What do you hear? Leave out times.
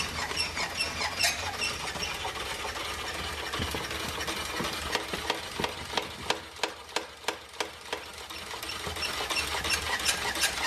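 Small duplex steam pump running under steam, its pistons clicking and knocking in a steady rhythm.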